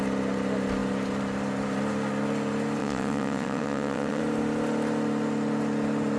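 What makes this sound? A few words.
vehicle engine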